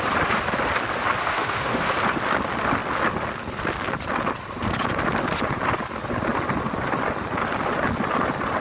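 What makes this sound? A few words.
rain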